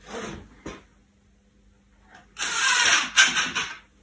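Cordless drill driving a 4 x 30 mm screw up into the underside of a wooden floating shelf: a raspy burst of just over a second, starting a little after halfway.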